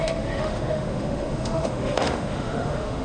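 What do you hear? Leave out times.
Restaurant room noise: a steady low rumble with faint background voices.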